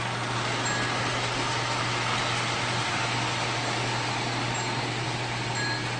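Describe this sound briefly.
Vintage Lionel O-gauge electric toy trains running on three-rail tinplate track: a steady whir and rumble of motors and wheels.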